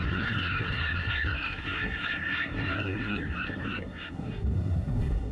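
A large flock of geese honking, many calls overlapping, thinning out and stopping about four and a half seconds in, over a low rumble.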